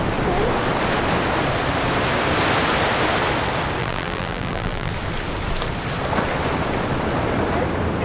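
Small ocean waves breaking and washing up a sandy beach between rocks. The surf swells about two and a half seconds in.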